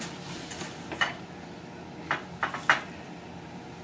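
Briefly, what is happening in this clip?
Spoon clinking against a cereal bowl while eating, a handful of separate sharp clinks spread irregularly.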